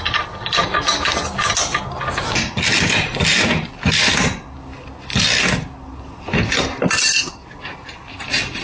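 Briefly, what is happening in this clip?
Ratchet wrench clicking in irregular runs as a nut is tightened on the bolt that fastens the lift's steel cable.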